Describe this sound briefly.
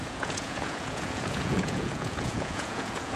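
Running footsteps of many road-race runners on asphalt, a dense patter of shoe strikes that goes on without a break, mixed with the voices of spectators.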